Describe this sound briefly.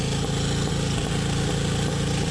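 Brough Superior SS100 V-twin motorcycle engine running steadily at an even pitch.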